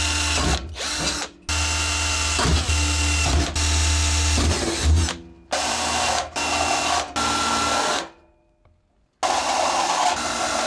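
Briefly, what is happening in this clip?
Cordless drill drilling into the sheet-steel frame of a PC case, its motor running in several bursts with short stops and a steady whine. Before the drill starts, a quick string of sharp metal clicks and knocks.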